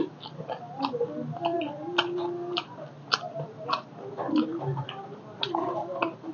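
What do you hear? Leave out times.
Close-miked chewing of chatpate, a crunchy Nepali snack mix, making many irregular crisp crackles. A steady low hum runs underneath.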